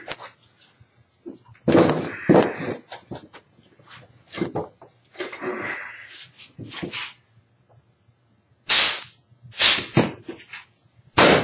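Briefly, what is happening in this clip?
A black-headed rubber mallet knocking on a heavy plaster casting mould to jar it loose from the canopy plug: scattered single knocks.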